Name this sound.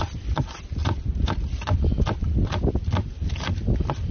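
knife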